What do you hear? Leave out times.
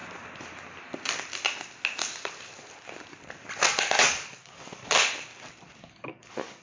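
Plastic parcel wrapping and packing tape being cut open with scissors and torn by hand.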